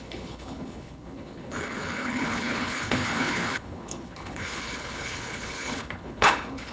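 Cordless drill/driver running in two spells of about two seconds and a second and a half, with a steady whine, as it backs a screw out of a carpeted wooden speaker cabinet. A single sharp click follows a little later.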